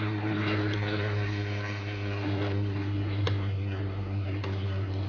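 A steady low machine hum with several evenly spaced overtones, unchanging throughout, with two faint sharp clicks, the second near the end.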